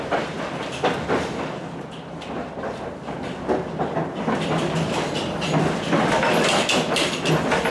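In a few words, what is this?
tram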